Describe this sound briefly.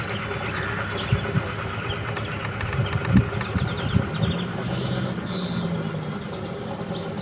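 Small Lister narrow-gauge locomotive running faintly as it draws away.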